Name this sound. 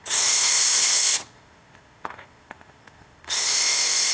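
cordless drill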